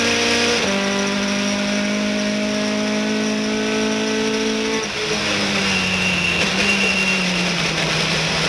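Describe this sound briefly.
Race pickup truck's V8 engine heard from inside the cabin under hard acceleration.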